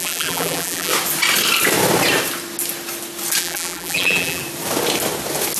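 Budgies scrabbling and fluttering in a bunch of carrot tops hung in their wire cage: leaves rustling, claws clicking on the bars and wings flapping, faintly. A short, sharper chirp-like sound about four seconds in is the loudest moment.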